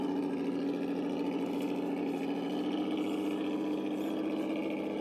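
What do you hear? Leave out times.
Simulated engine sound from an RC crawler's add-on sound kit, played through its small speaker: a steady idle hum that steps up and down in pitch as the throttle changes.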